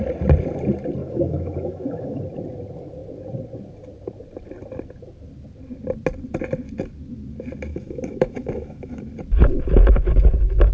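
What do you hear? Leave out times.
Muffled rumble of moving water picked up by a submerged camera.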